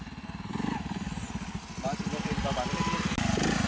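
Honda CD70's small single-cylinder four-stroke engine running at low speed, its low pulsing note growing louder toward the end as the bike comes close.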